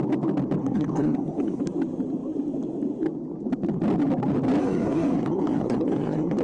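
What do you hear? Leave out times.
Underwater scuba breathing heard through the camera.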